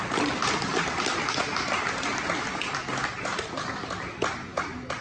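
Audience applauding, many hands clapping at once, thinning out and dying down near the end.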